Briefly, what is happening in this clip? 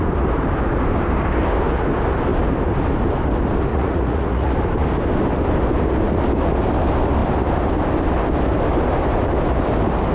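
Steady road noise of a car driving.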